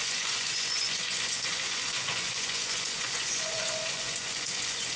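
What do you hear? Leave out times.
Vermicelli pakoda batter deep-frying in hot oil in a small pan: a dense, crackling sizzle.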